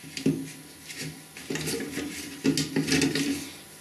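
Plastic fittings inside a Geberit concealed toilet cistern being handled: two sharp clicks, about half a second in and near three seconds, between stretches of plastic scraping and rubbing.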